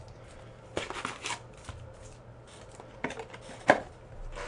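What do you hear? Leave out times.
Plastic wrapping of a sealed trading-card box and its packs being torn open and crinkled by hand.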